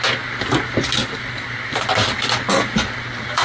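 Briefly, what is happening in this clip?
Scattered clicks and knocks of coax cable and connectors being handled while an antenna cable is swapped on a switch.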